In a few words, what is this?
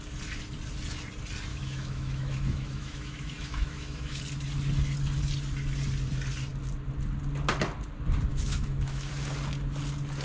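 hose spray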